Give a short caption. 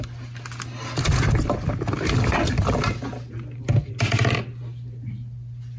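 Vegetables, among them a half cabbage and corn on the cob, being put into a pot of chicken broth.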